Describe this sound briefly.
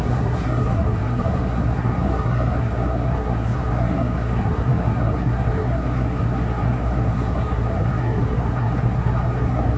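Isuzu PKG-LV234L2 city bus's inline-six diesel engine running steadily, heard from inside the bus, with no change in pitch.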